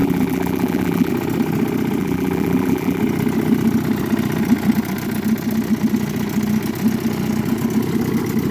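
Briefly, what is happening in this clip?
1956 Johnson CD-13 5.5 hp outboard, a two-stroke twin, running steadily with a rapid, even firing beat.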